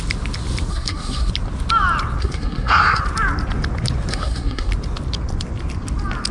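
Crows cawing, a few short calls falling in pitch, in two small runs. Scattered sharp clicks of cats chewing their food run underneath.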